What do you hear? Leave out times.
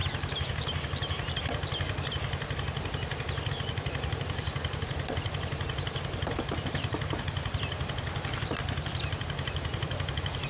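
Rural outdoor ambience.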